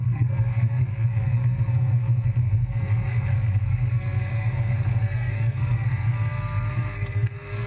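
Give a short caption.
Kia Picanto race car at full racing pace, its engine repeatedly climbing in pitch under acceleration and dropping back at gear changes and lifts, over a loud steady drone.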